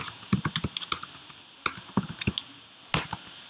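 Typing on a computer keyboard: two quick runs of keystrokes separated by a short pause, then a single sharper click near the end.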